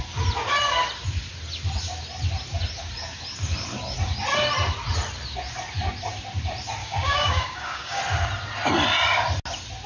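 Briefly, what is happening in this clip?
Native chickens and roosters calling at intervals, with clucks and crows.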